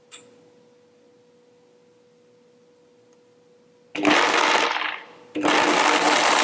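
Blendtec blender pulsed in two short runs, chopping a handful of soaked raw hazelnuts and cardamom coarsely rather than to a powder. The motor starts about three and a half seconds in, stops briefly after a second or so, then starts again for a longer run. Before it starts there is only a faint steady hum.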